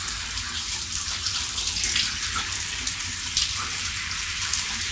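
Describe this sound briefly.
Shower running: water spraying steadily from a wall-mounted showerhead onto a person's head and the tiled stall, a loud continuous hiss with many small splashes.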